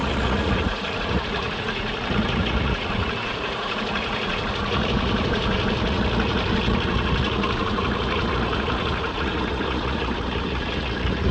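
Nanni five-cylinder 85 hp marine diesel idling steadily just after a cold start, loud and even. Near the end the sound drops in level.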